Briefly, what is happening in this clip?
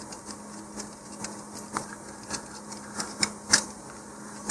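Scattered small clicks and taps of hard plastic model-rocket parts being handled, the plastic screw retainer being fitted onto the fin can.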